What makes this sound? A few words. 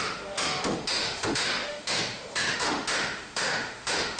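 hammer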